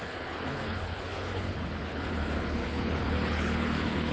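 Low rumble of wind and road noise on a moving bicycle's action camera, growing louder about a second in and then holding steady.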